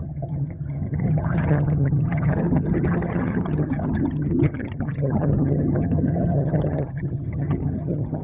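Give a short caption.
Diver breathing underwater through a regulator.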